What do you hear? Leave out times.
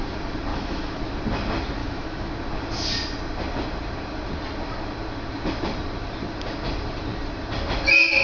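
Inside a diesel railcar under way: a steady rumble of engine and wheels on the rails, with scattered clacks from the track.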